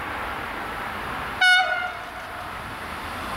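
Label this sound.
freight train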